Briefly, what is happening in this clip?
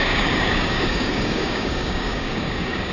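Choppy sea water splashing and washing around a sea kayak as it is paddled, with surf breaking on nearby rocks.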